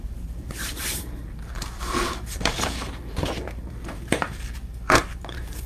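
Handling noise from someone shifting about at a desk: scattered faint rustles and small clicks, with one sharp knock about five seconds in.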